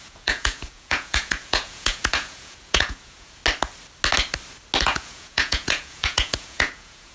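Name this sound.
hand claps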